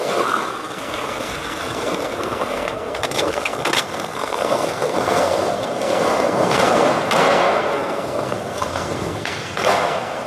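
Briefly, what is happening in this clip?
Skateboard wheels rolling over asphalt and concrete, with many sharp clacks of the board hitting the ground spread through the rolling.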